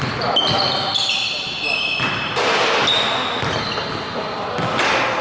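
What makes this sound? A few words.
basketball game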